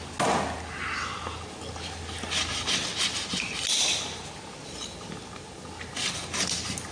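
Kitchen knife cutting through the rind and flesh of a green orange in rasping, sawing strokes, with a few sharp clicks.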